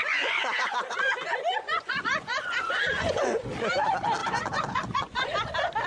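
Two women laughing hard in the sea, with water splashing around them.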